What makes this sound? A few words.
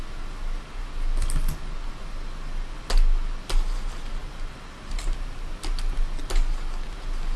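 computer mouse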